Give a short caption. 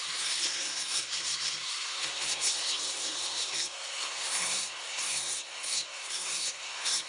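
Handheld angle grinder grinding on a welded steel-tube frame.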